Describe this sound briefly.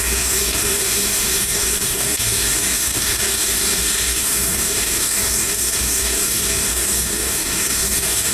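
Ffestiniog Railway steam locomotive Blanche, a Hunslet saddle tank, hissing steam steadily over a low rumble as it moves along the station track.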